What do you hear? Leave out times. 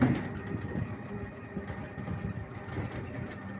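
A motor rickshaw driving along.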